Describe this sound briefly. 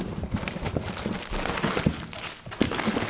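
Plastic air-cushion packaging and a cardboard box rustling and crinkling as hands rummage through them, with irregular crackles and small knocks.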